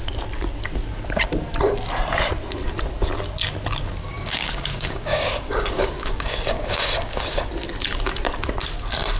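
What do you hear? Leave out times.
Close-miked eating sounds: wet chewing with many irregular, sharp crunches and clicks as food is bitten and chewed.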